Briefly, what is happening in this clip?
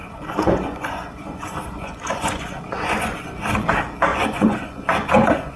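Wide bench chisel paring a wooden diamond inlay flush with a poplar block.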